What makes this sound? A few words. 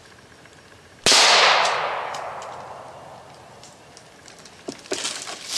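gunshot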